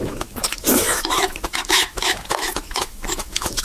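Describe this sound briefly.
Close-miked eating sounds of thick noodles: wet chewing and smacking with many short mouth clicks, broken by a few longer slurps.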